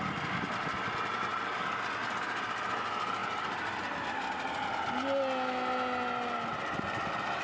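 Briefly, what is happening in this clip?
Small outboard motor running steadily.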